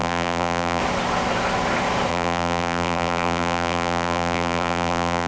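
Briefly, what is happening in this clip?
Steady mechanical hum over a constant hiss, unchanging throughout.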